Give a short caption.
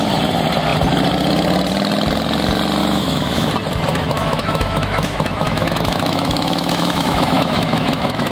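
V-twin police motorcycle engine running near by.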